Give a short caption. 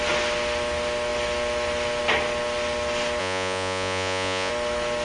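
Steady electrical mains hum in the room, with a few faint, brief swishes from a car hood being wiped down with glass cleaner and a towel.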